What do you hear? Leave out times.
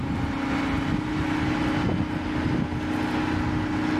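Loud, rough noise as a large crawler crane topples over.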